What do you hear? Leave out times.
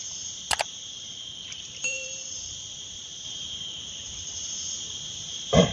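Steady high-pitched chorus of insects in tropical forest.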